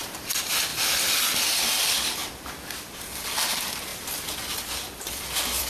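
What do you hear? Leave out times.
Crumpled paper crinkling and rustling in irregular bursts as a Holland Lop rabbit noses and pushes it about.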